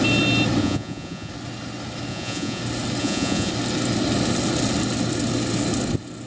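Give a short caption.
Yanmar YWH1400A combine baler's diesel engine and threshing and baling machinery running steadily while cutting feed rice in the paddy.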